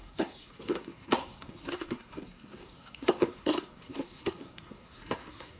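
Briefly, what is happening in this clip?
Two puppies eating from stainless steel bowls set in a wooden stand: irregular clinks and knocks of their muzzles against the metal bowls, with chewing.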